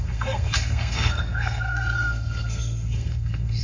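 A rooster crows once, faint and distant, starting about a second in. A small bird chirps briefly near the end. A steady low hum runs underneath.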